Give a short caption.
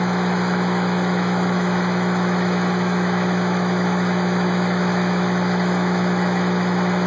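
Aquarium pump equipment humming steadily: a low electrical hum with a faint hiss over it.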